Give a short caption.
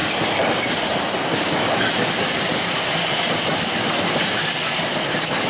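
Class 66 diesel-electric freight locomotive running past under power.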